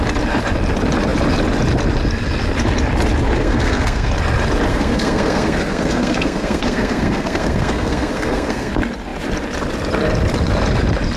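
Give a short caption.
Enduro mountain bike descending a dirt trail: a steady rush of wind on the microphone and tyre noise, with scattered clicks and rattles from the bike.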